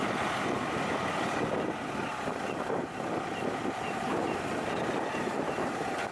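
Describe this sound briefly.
International DT466 diesel engine of a 2009 Sterling L9500 dump truck running loudly and steadily.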